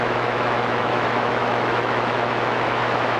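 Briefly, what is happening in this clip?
CB radio receiver static: a steady hiss with a low hum under it on the open channel between transmissions.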